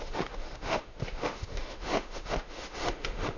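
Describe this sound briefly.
Refrozen shaved ice being bitten and chewed close to a clip-on microphone: a dense, continuous run of crisp crunches.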